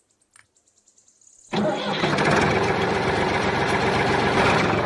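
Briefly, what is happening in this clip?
Birds chirp over a few light clicks and a faint low hum.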